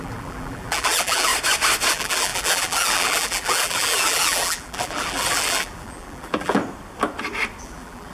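Brush scrubbing a foam-covered alloy wheel in rapid back-and-forth strokes for about five seconds. It is followed by a few sharp knocks and clicks as the brush goes into the wash bucket.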